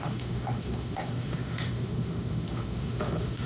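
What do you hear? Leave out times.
Metal fork clinking and scraping against a glass mixing bowl while stirring and mashing deviled-egg filling, with light irregular taps throughout.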